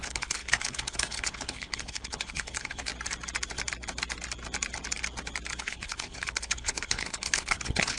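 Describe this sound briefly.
Rapid, continuous typing on a computer keyboard: an unbroken stream of key clicks over a faint low hum.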